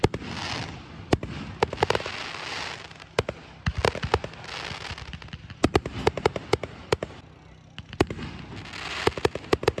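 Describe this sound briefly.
Fireworks display.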